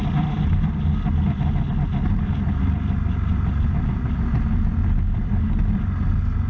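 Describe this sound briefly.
Steady engine, tyre and wind noise heard from a motorcycle riding at road speed.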